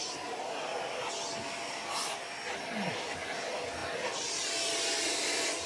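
Shark DuoClean PowerFins Lift-Away vacuum running with the upholstery tool on its hose: a steady suction rush with a faint whine. From about four seconds in, a louder, higher airy rush lasts a second and a half.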